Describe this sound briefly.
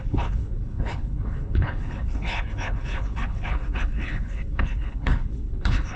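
Chalk scratching on a chalkboard as words are written out in quick strokes, with several sharp taps of the chalk against the board.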